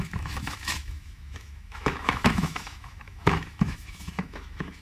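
Cardboard product box being handled on a table: scattered light knocks and scrapes as it is slid, lifted and turned, over a faint steady low hum.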